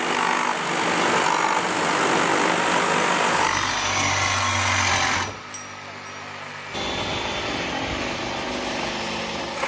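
Cordless reciprocating saws running and cutting, in a run of short clips cut together. The sound changes abruptly at each cut, with a quieter stretch about five and a half to six and a half seconds in.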